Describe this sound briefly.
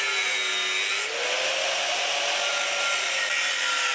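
Angle grinder with a thin cutting disc cutting slots into a flat steel masher blank held in a vise.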